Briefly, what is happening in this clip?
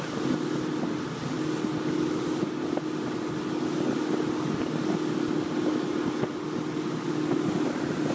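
Motorboat engine running steadily at towing speed, with water rushing in the churning wake and wind buffeting the microphone.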